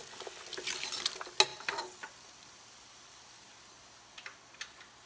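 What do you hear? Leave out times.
Chopped onion and halved potatoes frying in oil in a large pot.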